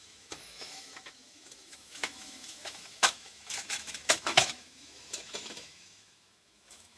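Irregular clicks and knocks from handling small things on a workbench, the loudest a little under 3.5 s in and a cluster around 4.5 s in.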